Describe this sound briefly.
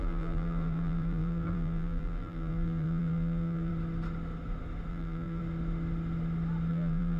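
Steady drone of a Short Skyvan's twin Garrett TPE331 turboprops heard from inside the cabin, over rushing wind through the open rear door.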